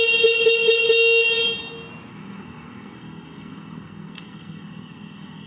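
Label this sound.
motorcycle horn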